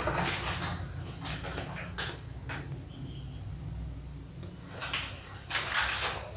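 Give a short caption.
Steady high-pitched insect chirring, like crickets, with a few faint knocks.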